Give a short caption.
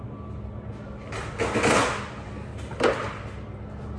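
Steady low room hum.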